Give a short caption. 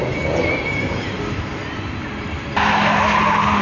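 BMW E30 316i engine running under throttle as the car drives away across a snow and ice course.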